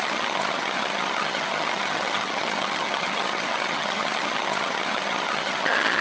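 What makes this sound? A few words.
stream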